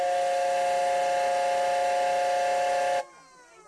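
Steam whistle of a ride-on miniature steam locomotive, modelled on a C58, blowing one long blast of about three seconds. The blast is a loud chord of several held tones and cuts off sharply.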